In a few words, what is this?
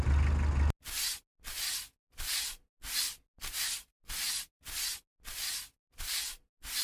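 tractor engine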